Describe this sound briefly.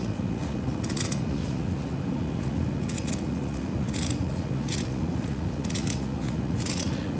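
Scissors snipping into a hoodie's sweatshirt fabric: a dozen or so short, separate cuts at an uneven pace, nicking the cloth to fray and distress it.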